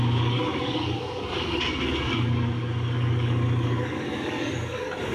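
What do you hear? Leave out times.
Diesel engine of a large mining haul truck labouring as it tows another haul truck.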